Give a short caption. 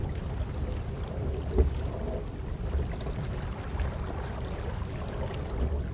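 Wind buffeting the microphone and water rushing along the hull of a J/105 sailboat under sail.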